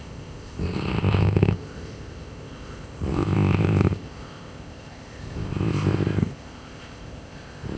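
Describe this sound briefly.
A large Neapolitan Mastiff snoring pretty loud in deep sleep.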